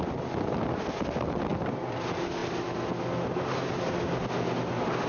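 Motorboat under way over open water: a steady rush of engine and water noise, with wind on the microphone.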